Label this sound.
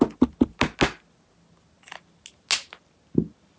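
slime mixing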